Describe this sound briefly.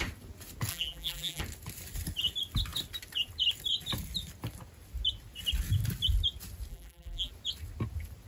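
Month-old ISA Brown chicks peeping softly, short high chirps coming in clusters of several at a time with gaps between. A low rumble and a few soft knocks sit underneath.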